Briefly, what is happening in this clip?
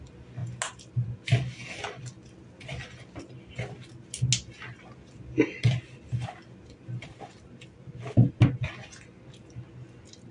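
A hand mixing soft margarine and powdered sugar in a plastic bowl: irregular squishing and clicking as the fingers squeeze the mixture.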